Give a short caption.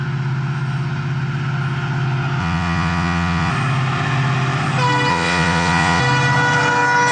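EMD WDG4D diesel-electric locomotive, with its 16-cylinder two-stroke engine, running steadily as it approaches.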